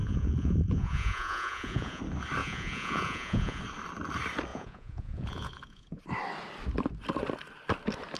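Fishing rod and reel being handled aboard a kayak during a fight with a fish: scraping, rubbing and short knocks, with a steady hiss for about the first half.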